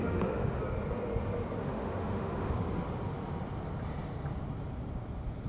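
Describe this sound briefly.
A Nagano Electric Railway 8500-series electric train passes close by, its wheels running over the rails. A whine falls slowly in pitch as it draws away.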